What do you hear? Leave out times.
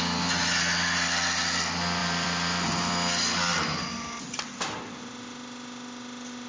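High-speed automatic wood lathe cutting a spinning wooden blank: two loud stretches of cutting.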